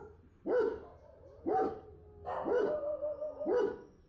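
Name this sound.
dog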